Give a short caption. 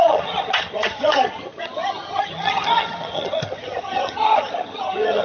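Football players shouting and calling to each other on the pitch.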